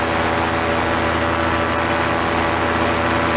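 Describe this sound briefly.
Paramotor trike's Vittorazi Moster two-stroke engine and propeller running steadily in flight, with rushing wind noise under the engine note.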